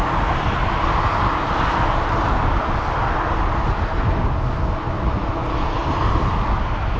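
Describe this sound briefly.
Steady wind rumbling on the microphone of a camera riding along on a moving bicycle, over a continuous rush of freeway traffic just beyond the fence.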